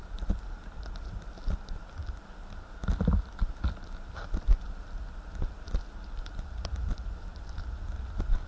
contact mics on a sheet of tiny ice left after flood on a frass
27 February 2019, ~16:00